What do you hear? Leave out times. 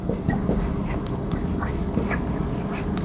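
Marker writing on a board: faint, irregular squeaks and taps of the tip as words are written, over a low steady room hum.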